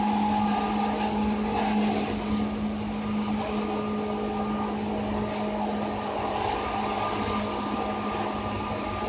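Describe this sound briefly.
Interior running sound of a Seibu 2000-series electric commuter train, heard from inside motor car Moha 2375 at speed: a steady hum from the traction equipment with a constant low tone and fainter higher tones, over the rumble of wheels on rail.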